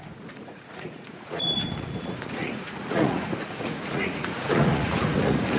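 Indistinct shouting voices, loud calls coming roughly every second and a half, over wind noise on the microphone. A short high beep sounds about one and a half seconds in.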